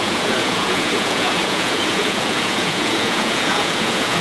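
Steady rushing of flowing stream water, an even, unbroken noise.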